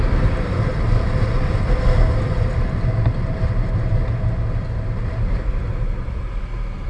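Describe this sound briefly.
Kymco 125 cc scooter under way.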